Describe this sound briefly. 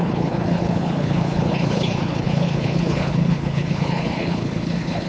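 A motor engine running steadily: an even low drone that holds one pitch throughout.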